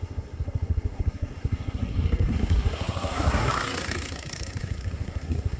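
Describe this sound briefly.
Auto-rickshaw's small single-cylinder engine running with a steady low putter, heard from on board the three-wheeler.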